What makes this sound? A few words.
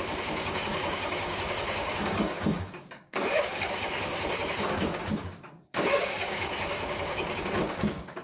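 lawnmower engine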